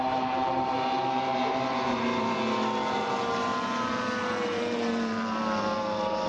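Propeller engines of several large radio-controlled WW2 warbird models flying together overhead. The engines run at different pitches in a steady blend, and some slide slowly lower as the models pass.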